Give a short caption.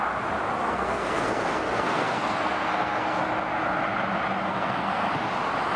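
Steady roar of dual-carriageway motorway traffic, cars and heavy lorries passing below.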